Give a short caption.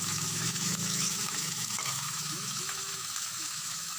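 Ground meat and garlic sizzling in a hot wok, with a spatula scraping and stirring it and clicking against the pan now and then.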